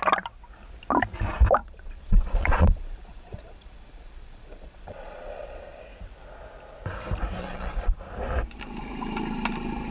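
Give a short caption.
Small waves slapping and splashing against a waterproof camera held at the water surface, in loud irregular bursts.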